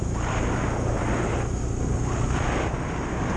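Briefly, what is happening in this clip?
ATV engine running steadily under way, with wind noise rushing and gusting over the microphone.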